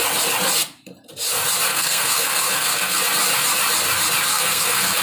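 A small block of angsana (red sono kembang) wood rubbed by hand in circles on a sheet of sandpaper: a steady sanding rasp that pauses briefly about half a second in and stops just before the end.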